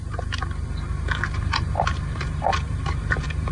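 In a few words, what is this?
clicks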